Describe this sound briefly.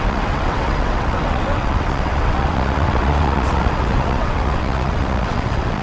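Steady low rumble of city road traffic, with faint indistinct voices in the background.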